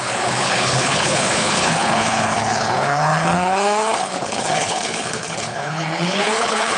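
Subaru Impreza WRX STi rally car's turbocharged flat-four engine revving hard under acceleration out of a corner, its note climbing about two and a half seconds in, dropping sharply at a gear change, then climbing again near the end. The tyres hiss on the wet tarmac.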